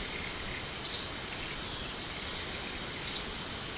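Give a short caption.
Tropical woodland ambience.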